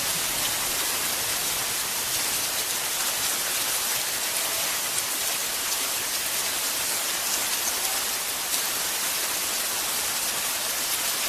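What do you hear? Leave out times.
Heavy rain falling steadily on forest foliage, a dense even hiss.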